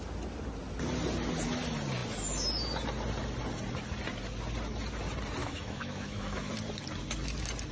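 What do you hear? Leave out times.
Suzuki Jimny's engine running as it drives over a stony riverbed.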